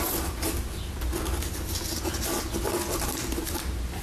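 Small folded paper slip being unfolded by hand: light rustling and crinkling, with a couple of sharper crackles in the second half, over a low steady hum.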